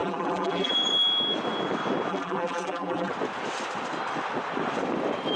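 Freight train cars rolling past: a steady rumble with a rapid, uneven clatter of wheels on the rails. A thin, high wheel squeal sounds briefly about a second in and again near the end.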